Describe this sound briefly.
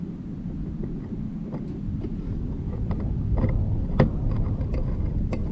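Irregular small metallic clicks and taps of a flat screwdriver and tiny screws being worked loose from a Consew 226 industrial sewing machine's hook area, about a dozen in all, over a steady low hum.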